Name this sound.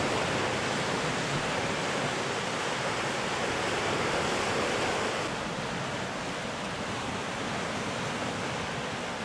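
ocean surf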